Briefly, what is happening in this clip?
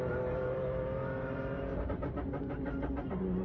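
Engine and road noise inside a moving car.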